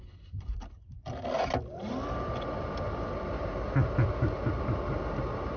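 Condensate pump switching on with a sharp click about one and a half seconds in, its motor spinning up in a quick rising whine and then running steadily, with a few low knocks around halfway. This is the pump whose open drain (overflow) switch was suspected of cutting the heat pump's 24-volt control power.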